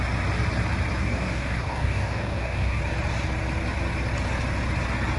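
Motor scooter and truck engines idling steadily in stopped street traffic.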